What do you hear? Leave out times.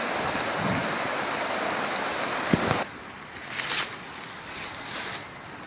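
Insects calling in hillside scrub.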